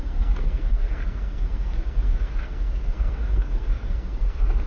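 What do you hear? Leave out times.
Canoe paddle strokes: the blade dipping and pulling through calm lake water.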